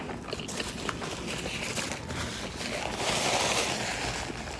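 A paper napkin crinkling and rustling as it is handled and wiped at the mouth, loudest from about three seconds in, after a few light clicks.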